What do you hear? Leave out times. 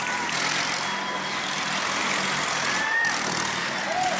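Motorcycle engines running loudly inside a wooden Wall of Death drum.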